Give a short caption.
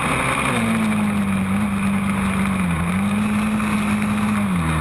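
Quad (ATV) engine running hard through soft sand, heard close from the machine itself.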